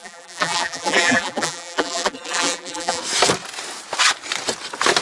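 Aluminium-edged floor panels being laid into an inflatable boat. Irregular knocks and clacks come as the panels' metal edge strips meet each other and the hull, with rubbing and sliding noise as a panel is pushed over the hull's rubberised bottom.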